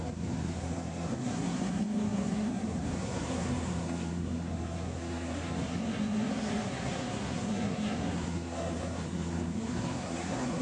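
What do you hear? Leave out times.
A boat's engine running steadily with a low drone, under a steady hiss of wind and water.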